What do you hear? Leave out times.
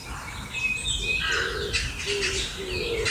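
Mixed birdsong in park woodland: several birds chirping and calling high.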